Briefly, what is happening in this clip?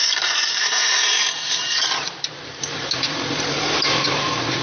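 Gas welding torch hissing as its flame heats a steel motorcycle silencer.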